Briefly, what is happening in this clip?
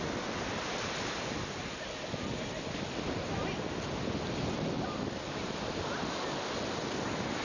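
Sea surf breaking and washing up the beach, mixed with wind buffeting the microphone: a loud, steady rush that swells and eases slightly.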